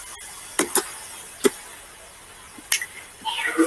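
Four short, sharp clicks, irregularly spaced over about two seconds, in a quiet room.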